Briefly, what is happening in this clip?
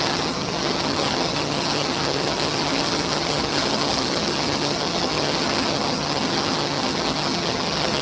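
Wind rushing hard over the microphone of a camera riding on a Multiplex Easy Glider RC glider in flight.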